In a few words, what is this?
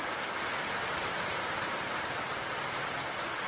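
rain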